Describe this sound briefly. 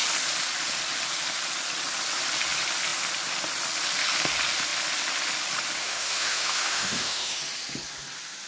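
Small fish, lambari, frying in a pan of hot oil.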